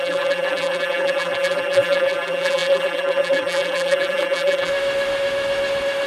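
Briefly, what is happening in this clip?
Engine lathe turning a steel chipper-drum shaft at 450 rpm on a coarse feed of about 17 thousandths. The cut runs with a steady, unbroken whine.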